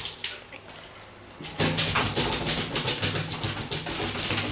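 A Pomeranian digging at the floor of an empty bathtub, his claws scratching rapidly on the tub surface. It starts suddenly about two seconds in and goes on as a dense run of scrapes; this digging is his way of asking for the water to be turned on.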